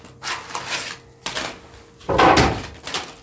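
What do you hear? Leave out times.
Sheets of dried-out thin flatbread (yufka) crackling and rustling as they are handled and broken up, in several irregular bursts.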